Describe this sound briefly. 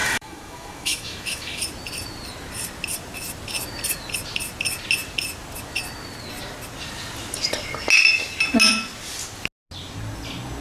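Stainless steel plates and bowls clinking and scraping as they are handled.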